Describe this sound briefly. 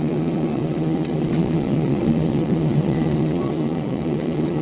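Steady cabin drone inside an Airbus A319 jet airliner taxiing, with its engines at low power, and a constant hum running through it.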